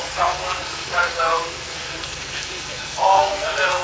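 Indistinct talking in three short bursts over a steady hiss of rain.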